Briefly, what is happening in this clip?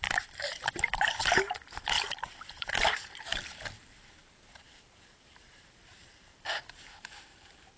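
Underwater camera housing on a fishing line, jerked about in the water as a pike fights on the lure: clusters of sharp knocks, clicks and rattles with sloshing water.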